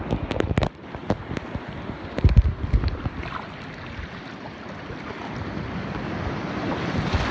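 Shallow surf foaming and rushing over the sand, with a few sharp clicks in the first second and low knocks about two and a half seconds in. The rush of water swells near the end as a wave washes in.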